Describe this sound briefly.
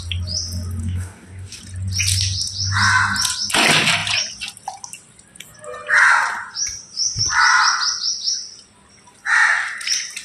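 Birds calling over and over.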